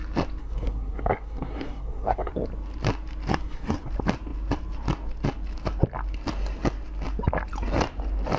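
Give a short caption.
Biting and chewing crunchy jelly: a dense run of sharp crackles and clicks.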